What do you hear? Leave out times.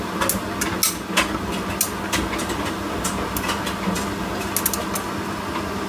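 Hoover WDYN 11746 PG8 washer-dryer tumbling shirts and sweaters on its low-temperature mixed-fabrics drying cycle: a steady low hum with about a dozen irregular sharp clicks as shirt buttons knock against the drum.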